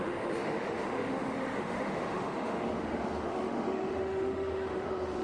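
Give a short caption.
Baltimore Light Rail cars running on the tracks, with steady wheel and running noise.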